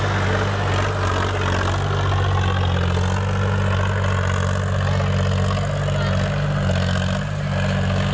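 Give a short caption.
Preet 955 tractor's diesel engine running steadily while the tractor is reared up on its rear wheels in a wheelie.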